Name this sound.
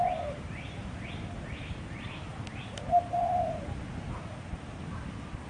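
dove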